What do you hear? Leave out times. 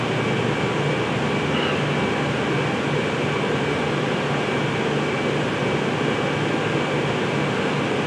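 Steady background room noise: an even hiss with a faint, thin high tone running through it, like a fan or air conditioner.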